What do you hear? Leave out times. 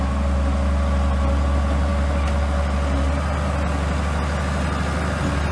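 Old Komatsu crawler bulldozer's diesel engine running steadily as it works, a low, even drone throughout.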